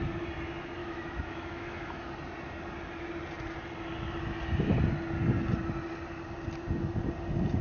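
Airbus A310-308 jet airliner heard from a distance giving a steady, even whine during pushback. Gusts of wind buffet the microphone about five seconds in and again near the end.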